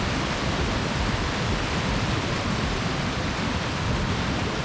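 Waterfall and whitewater mountain creek rushing over boulders: a steady, loud rush of water.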